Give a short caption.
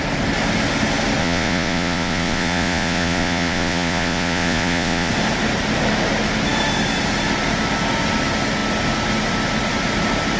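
Automatic reciprocating single-side sawing machine running steadily as it saws a log on its carriage, with a steady motor hum under dense cutting noise.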